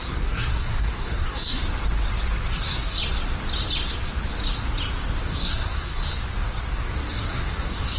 The ambience of the place followed by the bells of the Saint-Maurice d Eschweiler church at 2o clock on a sunday in summer 2011.
Eschweiler, Kirche, Glocken
Die Umgebung des Platzes, gefolgt von den Glocken der St. Mauritius-Kirche in Eschweiler um 2 Uhr an einem Sonntag im Sommer 2011. Die Kirche ist Teil des so genannten Pfarrverbands Kiischpelt.
Eschweiler, église, cloches
L’atmosphère de la place suivi des cloches de l’église Saint-Maurice d’Eschweiler qui sonnent 14h00, un dimanche de l’été 2011.
Project - Klangraum Our - topographic field recordings, sound objects and social ambiences
Eschweiler, Luxembourg, 3 August